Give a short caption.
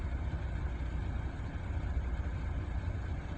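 Heavy diesel machinery of a mining pit, dump trucks and an excavator, running steadily with a deep, loud rumble.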